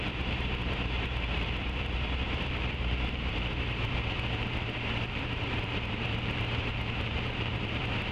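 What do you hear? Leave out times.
Light single-engine propeller aircraft's engine and propeller running steadily in flight, heard from inside the cockpit as a loud, even drone.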